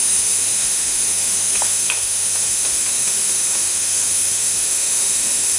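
Steady high hiss over a faint low hum, with a few faint light taps about one and a half seconds in and again near the end.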